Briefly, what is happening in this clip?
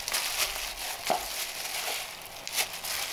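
Plastic food wrap and disposable plastic gloves crinkling and rustling as they are handled.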